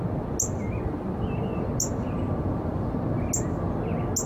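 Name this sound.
northern cardinal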